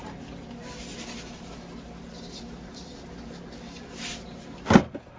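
Salt shaken onto raw steaks in a few soft hissing bursts, over a steady low hum, then a single sharp knock near the end.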